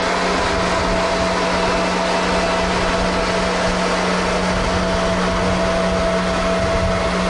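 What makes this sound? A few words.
girder transporter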